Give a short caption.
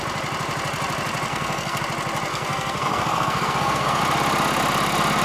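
Small Champion gasoline engine driving a boat's mud motor, running steadily under way.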